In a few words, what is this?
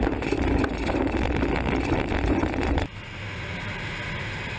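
turboprop airplane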